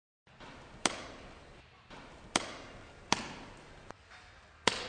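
Four sharp knocks at uneven spacing, each with a short ringing tail, over a faint steady hiss; the sound cuts in abruptly about half a second in after dead silence.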